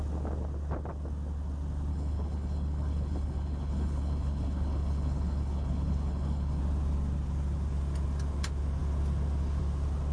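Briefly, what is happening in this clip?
Piston engine and propeller of a small single-engine high-wing airplane running at taxi power, a steady low drone heard from inside the cabin.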